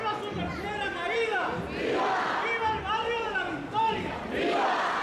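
A dense street crowd with many voices talking and calling out at once, swelling louder every two to three seconds.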